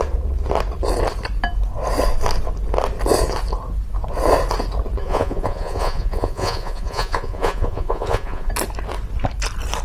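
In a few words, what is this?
chewing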